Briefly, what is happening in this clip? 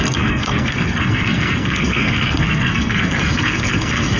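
Steady outdoor background noise.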